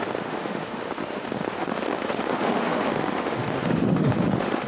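Heavy rain falling, dense with sharp ticks of drops landing close by, growing louder near the end.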